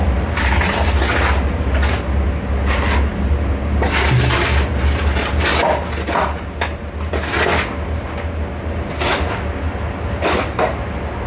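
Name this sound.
clatter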